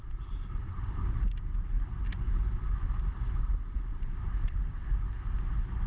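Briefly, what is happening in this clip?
Heavy wind buffeting on an action camera's microphone as a bicycle speeds downhill, a loud steady rumble.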